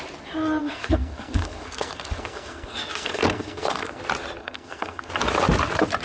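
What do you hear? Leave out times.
Cosmetics and their plastic wrapping being handled and set into a cardboard box.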